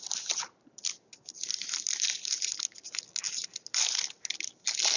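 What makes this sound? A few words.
card pack wrapper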